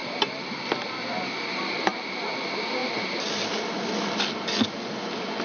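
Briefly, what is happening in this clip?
Metal scoop clacking a few times against a plastic tub and blender jug as cut watermelon is scooped, over a steady background hum of crowd and machinery.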